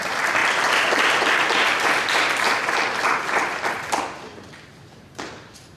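Small audience applauding for about four and a half seconds, then dying away, with one short knock a second later.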